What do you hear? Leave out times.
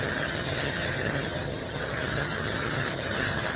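SATA RP spray gun spraying clear coat at about 2 bar: a steady high hiss of air and atomised paint.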